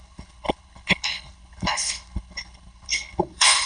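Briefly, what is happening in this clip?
Metal utensil scraping thick banana-oat pancake batter off a ceramic plate into a frying pan: a few faint clicks.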